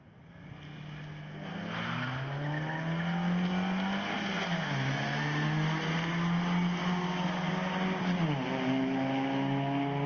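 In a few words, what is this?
car engine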